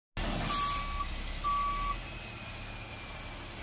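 Delivery tractor-trailer's diesel engine running while its backup alarm beeps twice, about a second apart; the engine rumble then eases.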